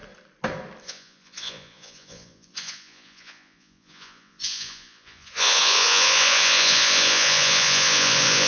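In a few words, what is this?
angle grinder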